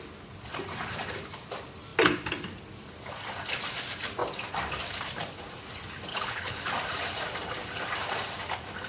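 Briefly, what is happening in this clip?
Clothes being hand-washed in a plastic basin.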